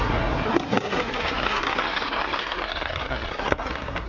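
Fireworks display: aerial shells going off with sharp bangs, two close together about a second in and another near the end, over a steady noise from the ongoing show.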